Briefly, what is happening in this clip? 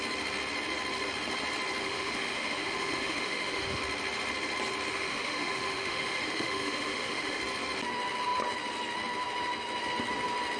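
Stand mixer's electric motor running.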